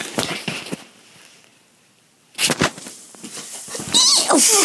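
A sharp thump about three seconds in, then a child's loud, high-pitched squeal that wavers and falls in pitch near the end.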